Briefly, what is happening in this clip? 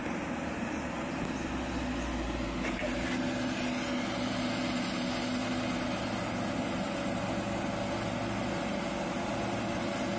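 Diesel engines of heavy trucks loaded with oil palm fruit bunches running as they drive slowly toward the listener on a gravel road, growing steadily louder.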